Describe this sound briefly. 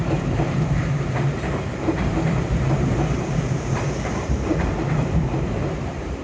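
Hanshin Railway 5000 series electric train pulling into the station and running past close by. A steady low hum sits under a clatter of wheel clicks over the rail joints and points.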